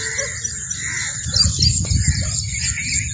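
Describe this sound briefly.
Birds chirping in the early morning, short calls scattered throughout, over a steady high-pitched insect trill, with a low rumble of wind on the microphone.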